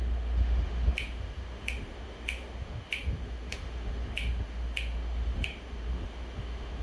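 Fingers snapping eight times at an even pace, about one sharp snap every two thirds of a second, over a steady low hum.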